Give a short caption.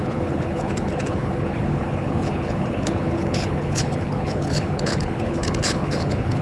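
A small hand tool scraping and picking old screen adhesive out of the grooves of a Samsung Galaxy J7 Pro's frame: scattered scratches and clicks.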